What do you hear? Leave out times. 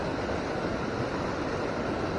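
Loud, steady rush of fast-flowing river water.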